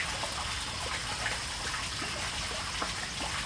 玉長公路, Fuli Township - Birds and Water
Birds singing, Water sound
Zoom H2n MS+XY